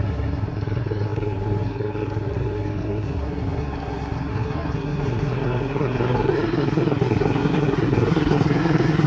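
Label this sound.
fire truck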